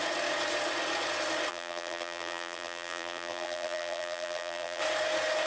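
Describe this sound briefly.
Mini lathe running while its turning tool cuts a cast iron cylinder sleeve.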